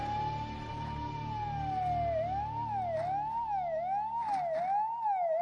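Emergency-vehicle siren in a slow wail, rising and falling, that switches about two seconds in to a fast yelp of roughly two and a half cycles a second.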